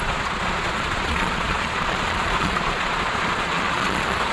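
Steady rain falling on the river and the boat: an even, constant hiss.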